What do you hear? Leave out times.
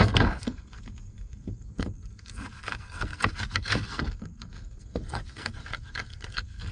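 Scattered knocks, clicks and rustling of bait and gear being handled on a boat's aluminum diamond-plate deck.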